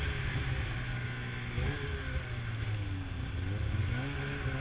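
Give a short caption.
Snowmobile engine easing off.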